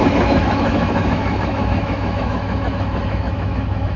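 Freight train of autorack cars rolling away on the rails, a steady rumble that fades as the end of the train recedes.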